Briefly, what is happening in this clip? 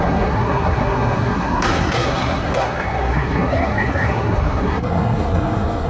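Skateboard wheels rolling over smooth concrete with a steady low rumble, broken by a dozen or so sharp clacks of boards popping, hitting and landing.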